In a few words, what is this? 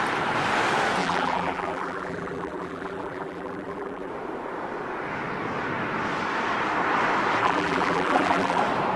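jet engine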